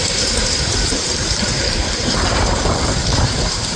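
Wind buffeting a phone microphone while riding a bicycle: a low, uneven rumble with road noise and a few faint clicks.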